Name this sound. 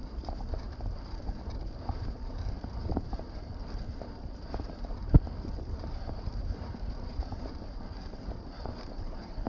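wind noise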